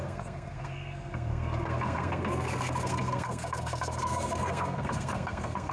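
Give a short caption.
Diesel engine of a mini bulldozer running and working, with scattered clanks and knocks.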